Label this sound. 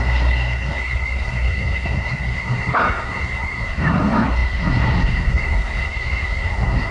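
puppy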